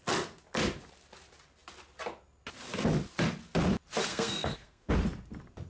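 A new small engine being unpacked: cardboard box flaps and plastic wrapping rustling and scraping in a string of short bursts, with a few thuds as it is handled.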